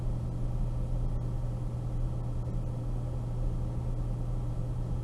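Steady low electrical hum with a faint hiss over it, unchanging throughout.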